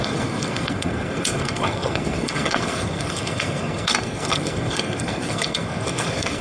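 Bamboo slats and poles clacking and tapping at irregular moments as they are handled and tied onto a bamboo frame, with the sharpest knock about four seconds in.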